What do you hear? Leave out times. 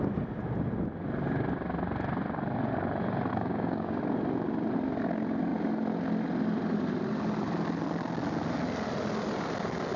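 A formation of military attack helicopters flying low overhead, their rotors and turbines making a loud, steady roar.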